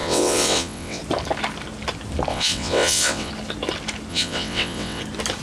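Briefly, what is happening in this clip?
Close-miked eating sounds: chewing and slurping hot yukgaejang (spicy beef soup) with noodles and meat.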